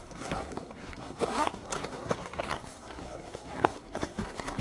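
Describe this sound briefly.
A German Shepherd moving about and nosing into bedding: faint rustling with scattered light knocks and clicks.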